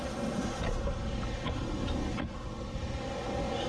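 Steady whir of a portable blower fan, with a few sharp clicks from a PB Blaster penetrating-oil spray can being handled at the bolts under the car.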